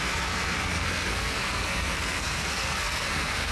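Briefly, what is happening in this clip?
Heavy storm rain pouring steadily, with a fluctuating low rumble of wind underneath.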